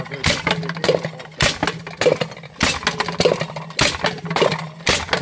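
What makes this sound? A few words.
explosion rammer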